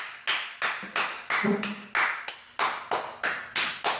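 One person clapping her hands in a steady run, about three claps a second.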